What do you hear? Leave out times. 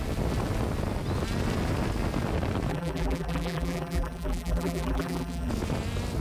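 3DR Solo quadcopter's motors and propellers running steadily, heard from the drone's own onboard camera, with a low hum that rises and falls in pitch as it manoeuvres. Wind buffets the microphone throughout.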